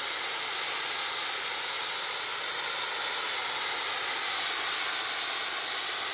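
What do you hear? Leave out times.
The AB6 JetQuad's four small jet engines running: a loud, steady hiss with a whine whose pitch slowly rises and falls as thrust is adjusted to lift the craft and hold it in a hover.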